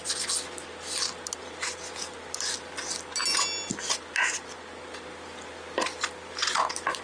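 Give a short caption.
Knife cutting a raw duck on a wooden cutting board: irregular short crunching and slicing sounds through skin and meat, with the blade now and then knocking the board.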